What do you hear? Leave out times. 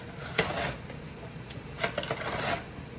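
Dry lasagna noodles being taken out of a cardboard box and slid one by one into a pot of boiling water: irregular papery rustles and scrapes of box and pasta.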